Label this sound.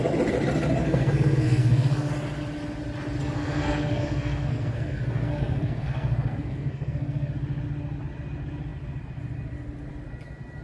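train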